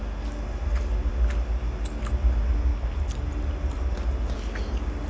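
People eating rice by hand from steel plates: chewing and small, scattered clicks of fingers mixing rice, over a steady low hum.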